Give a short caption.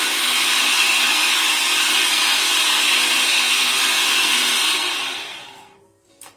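Countertop blender with a glass jar blending milk, eggs and melted butter.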